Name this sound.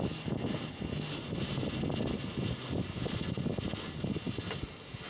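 wind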